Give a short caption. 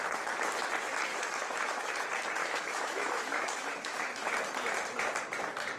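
Audience applauding.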